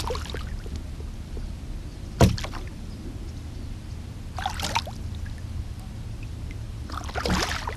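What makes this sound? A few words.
fish splash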